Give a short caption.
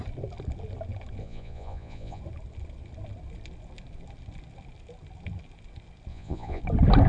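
Underwater sound of a scuba diver's breathing.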